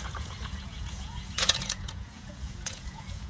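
Snails being washed by hand in a plastic basin of water: short splashes and shells knocking together, loudest about one and a half seconds in and again at the end, over a low steady rumble.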